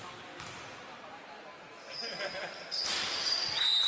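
A basketball being bounced on a gym floor, a few sharp bounces in the first second, with voices in the hall. Toward the end, high-pitched squeals of sneakers on the court come in as the players start running.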